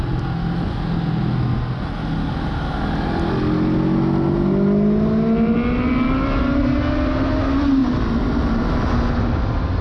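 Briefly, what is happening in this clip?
Honda CB500F's 471 cc parallel-twin engine under hard acceleration.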